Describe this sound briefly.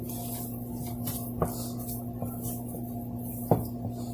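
A hand kneading crumbly rasgulla dough of chhena, cornflour and semolina in a bowl: faint rubbing with a few light knocks against the bowl, over a steady low hum.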